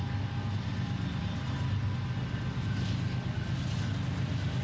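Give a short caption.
Diesel freight locomotive air horn.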